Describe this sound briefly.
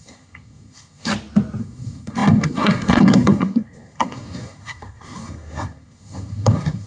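Intermittent knocks, clunks and rubbing from tools and car parts being handled.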